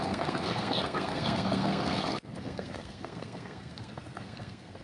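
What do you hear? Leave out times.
Creamy mushroom sauce with chicken pieces boiling hard in a pan, a dense steady bubbling.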